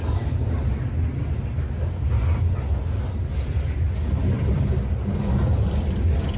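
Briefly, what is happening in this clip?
CSX coal train's steel coal cars rolling past: a steady low rumble of wheels on the rails, with a few faint clicks.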